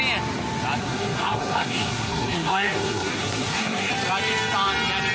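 Auto-rickshaw engine and road noise during a ride, a steady rumble, with a man's voice talking over it.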